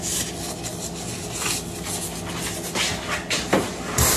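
A faint steady hum with a few light knocks and clicks, then a kitchen tap is turned on about four seconds in and runs with a steady rush of water near the end.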